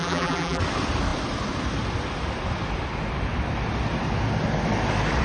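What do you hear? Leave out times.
City bus pulling away from a stop.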